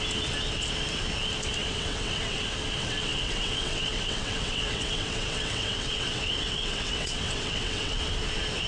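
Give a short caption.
Crickets chirping steadily in the background.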